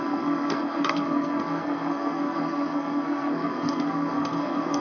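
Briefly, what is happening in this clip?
Steady electric hum of a running electric cooktop, with a few light clicks of a metal spoon against a glass bowl.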